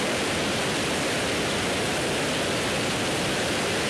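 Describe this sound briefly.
Loud, steady rush of freefall wind over a camera's microphone during a skydive.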